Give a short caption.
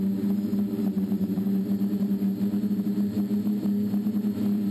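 Multicopter's electric motors and propellers in flight, a loud, steady buzzing drone that wavers slightly in pitch as the throttle changes, heard from the camera mounted on the craft close to the spinning props.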